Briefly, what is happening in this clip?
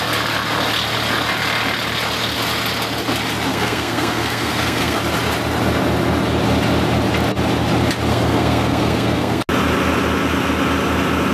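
Wood chipper running steadily and grinding redwood branches as they are fed into its chute.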